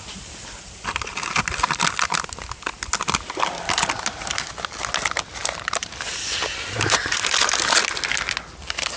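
Crinkling and rustling of a plastic biscuit wrapper being handled and torn open, loudest around six and a half to seven and a half seconds in.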